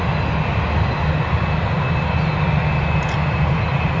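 Wizz Air Airbus A320-family airliner's twin turbofan engines running at low power on the landing rollout as it slows and turns off the runway: a steady deep rumble with a faint high whine over it.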